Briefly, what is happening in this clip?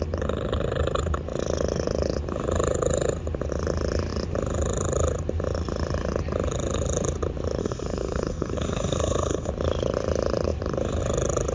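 A small domestic cat purring loudly and continuously, the purr swelling and easing in a steady rhythm with each breath.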